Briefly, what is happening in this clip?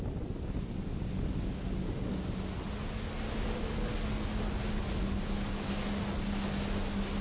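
Jet ski running at speed over open ocean: wind buffeting the microphone and water spray hissing off the hull.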